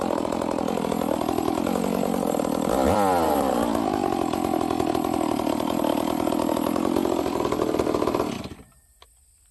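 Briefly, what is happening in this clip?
Stihl 038 chainsaw's two-stroke engine running freshly warmed after a cold start. It is blipped on the throttle several times.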